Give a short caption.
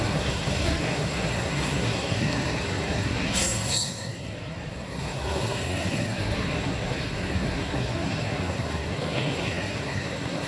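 Double-stack intermodal freight train's cars rolling past: a steady rumble and clatter of steel wheels on rail.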